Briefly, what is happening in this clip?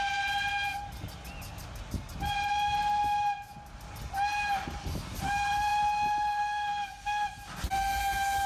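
Single-note Baldwin teapot steam whistle on a small steam locomotive, sounding a string of short and long blasts over steam hiss and the low rumble of the moving engine.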